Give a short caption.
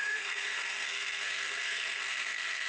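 Warco mini lathe's new 550-watt motor run up on the speed control.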